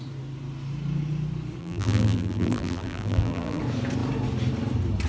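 A motor vehicle engine running close by, starting suddenly about one and a half seconds in and continuing steadily, with voices mixed in. A quieter low hum comes before it.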